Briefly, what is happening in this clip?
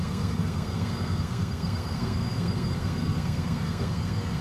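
Steady low rumble in an Airbus A320 cockpit during landing rollout: engines back at idle with reverse off and the aircraft rolling down the runway under manual braking. A faint steady high whine runs over the rumble.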